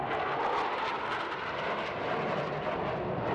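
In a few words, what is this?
jet fighter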